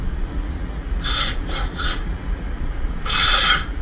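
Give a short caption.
Ghost box (spirit box) sweeping radio: a few short bursts of static hiss.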